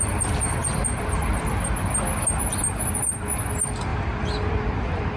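Steady low traffic rumble, with a high, rapid chirping trill over it that stops suddenly about three and a half seconds in.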